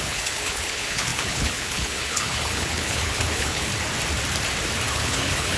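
Steady rain falling on a wet paved street and sidewalk: an even hiss with scattered small drop ticks.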